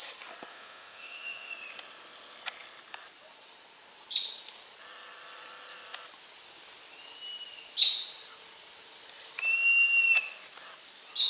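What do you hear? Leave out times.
Steady, fast-pulsed high trill of insects. Over it run repeated short arching whistled notes and a few sharp clicks.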